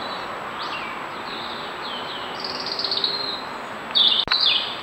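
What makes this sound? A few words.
songbird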